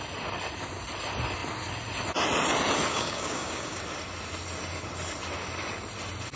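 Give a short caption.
Oxy-fuel torch flame burning with a steady hiss as it heats a rusted driveshaft yoke held under load in a press, to free the seized stub from the center carrier bearing.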